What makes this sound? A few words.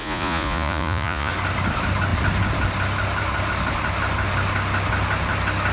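diesel engine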